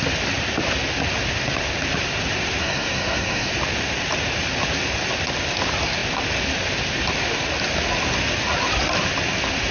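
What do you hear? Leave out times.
Steady rush of a mountain stream.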